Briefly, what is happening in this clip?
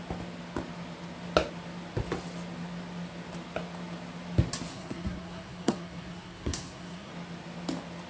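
A scoop and a stirring utensil clicking and tapping against the basin while thick, foamy baking-soda paste is mixed.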